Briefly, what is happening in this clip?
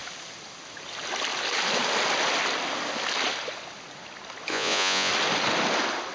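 Small sea waves washing up over sand at the water's edge, foam fizzing in the shallow swash.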